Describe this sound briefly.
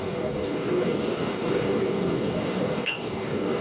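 A few sharp metal clinks and knocks as steel tools and stock are handled at the forge, over the steady hum of a propane gas forge burner running. The strikes are scattered and irregular.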